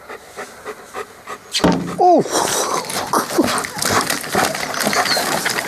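A German shepherd panting with quick, short breaths. About one and a half seconds in, louder outdoor noise with scattered clicks takes over, with a short call that slides up and back down in pitch.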